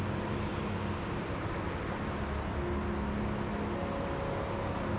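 Street traffic: a steady low rumble of car engines, with a faint hum running through it.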